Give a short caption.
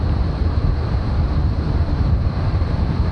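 Wind buffeting the microphone of a camera on a mountain bike riding fast downhill at around 40 km/h, a steady low rumble.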